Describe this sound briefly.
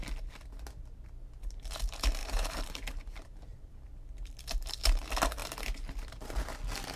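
Foil trading-card pack wrappers being torn open and crinkled by hand, one pack after another.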